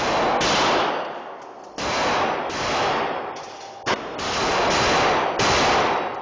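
Glock 22 pistol firing .40 S&W rounds: a string of shots at irregular intervals, two of them almost together about four seconds in. Each shot has a long reverberating tail from the indoor range.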